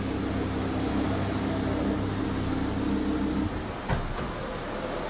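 Lamborghini Gallardo Superleggera's V10 idling steadily, then shut off about three seconds in. Half a second later a car door thuds shut once.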